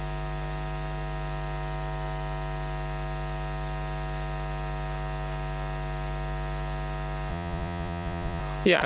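Steady electrical mains hum, a low buzz with many evenly spaced overtones, running under a pause in speech; a man's voice briefly speaks a couple of short words near the end.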